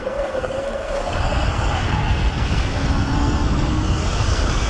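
Off-road motorcycle engine running hard up a loose dirt climb. It gets louder about a second in and then holds a heavy low rumble.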